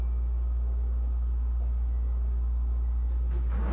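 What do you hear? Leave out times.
Steady low hum inside a train's driving cab.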